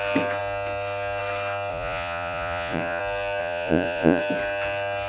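Corded electric hair clippers running with a steady buzz while cutting short hair, with a few short ticks over the buzz.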